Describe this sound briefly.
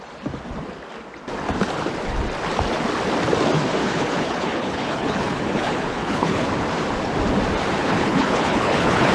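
Rushing whitewater of a river rapid churning around a kayak as it runs down through the rapid.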